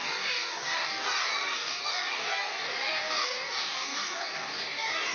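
Hubbub of many children talking and calling out at once, a steady crowd of overlapping young voices with no single voice standing out.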